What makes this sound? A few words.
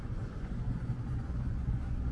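engine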